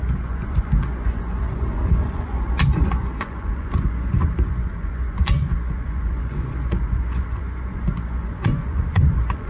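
Clip-on backup monitor being latched onto a car's rear-view mirror: four sharp clicks and knocks, the last two close together near the end, over a low steady hum.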